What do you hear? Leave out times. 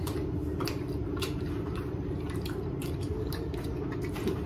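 Two people quietly chewing a soft frosted cookie, with small wet mouth clicks and smacks scattered throughout. A steady low hum runs underneath.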